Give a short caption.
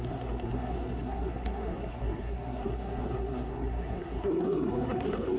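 Electric motor of a motorized store shopping cart humming steadily as it drives over the floor, with a low rumble underneath.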